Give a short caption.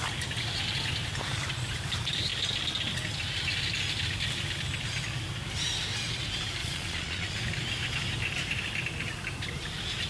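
Forest ambience.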